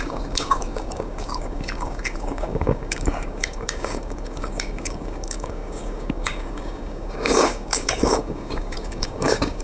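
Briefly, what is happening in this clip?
Close-up eating sounds of a person biting and chewing abalone in a spicy sauce, with many wet mouth clicks and a few louder wet smacks.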